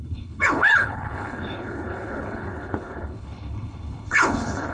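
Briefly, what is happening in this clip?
A puppy grumbling and whining as she settles off to sleep.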